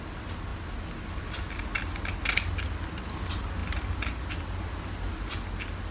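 Scissors snipping through a small bunch of hair ends: a series of faint, short, crisp snips, clustered in the first half and loudest about two seconds in, with a few more near the end.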